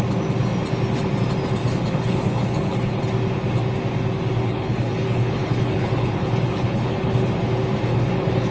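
Steady road and engine noise inside a moving vehicle's cabin at highway speed: an even low rumble with a faint steady hum on top.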